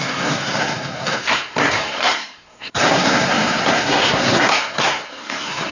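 Skateboard wheels rolling on a concrete floor, broken by sharp clacks of the board popping and landing: three near the start, then two more after the sound cuts off abruptly halfway and starts again.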